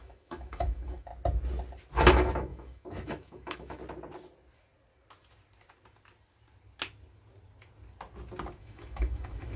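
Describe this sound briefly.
Clicks and knocks of plastic parts being handled and fitted onto the top of a chainsaw.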